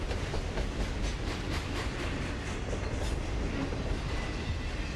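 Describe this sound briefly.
Freight train of autorack cars rolling past close by: a steady loud rumble of steel wheels on rail, with a rapid clickety-clack of wheels passing over rail joints.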